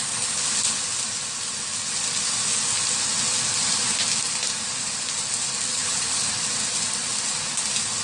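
Rice and green chilies sizzling as they are stir-fried in a steel wok and turned with a wooden spatula. A steady frying hiss runs throughout, with a few scattered light clicks.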